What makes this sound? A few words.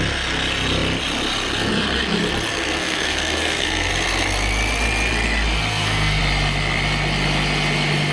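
polisher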